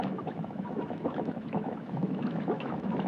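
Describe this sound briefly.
Air bubbling underwater: a dense, irregular bubbling and gurgling that goes on without a break.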